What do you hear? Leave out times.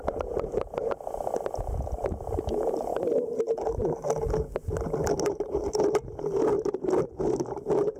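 Muffled underwater sound picked up by a camera held under the surface of a shallow creek: a steady low drone with many quick clicks and knocks of handling and stones.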